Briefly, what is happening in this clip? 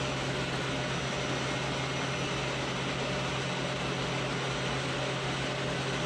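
Hurco VC500i five-axis CNC mill running, its spindle turning a small end mill through a metal part: a steady machine hum with a strong low drone.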